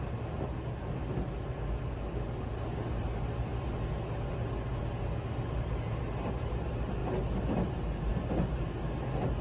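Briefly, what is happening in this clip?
Tobu 200 series limited express electric train, which runs on traction equipment and bogies taken over from the 1720 series DRC, heard from inside a passenger car while running.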